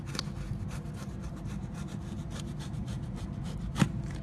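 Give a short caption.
Utility-knife blade slitting packing tape and scraping along the seams of a cardboard box, heard as irregular scratches and small clicks.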